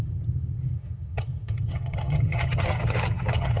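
Plastic-wrapped package and a padded paper mailer crinkling and rustling as they are handled, most in the second half, over a steady low rumble.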